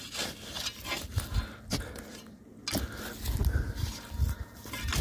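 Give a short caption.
Footsteps through dry grass and weeds, with rustling and irregular sharp clicks.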